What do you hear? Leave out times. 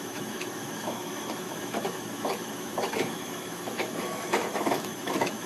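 CNC folding brake running with a steady hum as its folding beam bends sheet-metal trim, with irregular clicks and clanks from the metal and the machine throughout.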